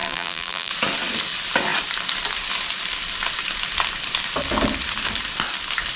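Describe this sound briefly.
Chopped onion, garlic and pepper sizzling in hot oil in an enamelled pan, a steady hiss with scattered sharp pops and clicks.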